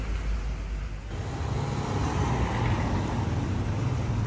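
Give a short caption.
City street traffic: a steady hum of passing cars and road noise.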